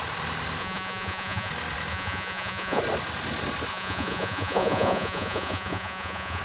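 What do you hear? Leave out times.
Case 1840 skid steer's four-cylinder diesel engine idling steadily.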